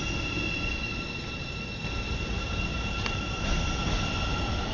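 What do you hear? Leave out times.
Chicago 'L' rapid-transit train pulling into a station and slowing to a stop, its electric traction motors giving a steady high whine over the rumble of the wheels.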